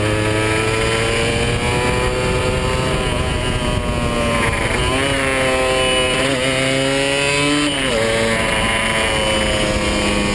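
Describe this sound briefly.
Kawasaki 150 RR's single-cylinder two-stroke engine, stock and still being run in, running hard under a rider on winding bends. Its pitch climbs as it revs up and drops sharply several times as the throttle is rolled off and gears change.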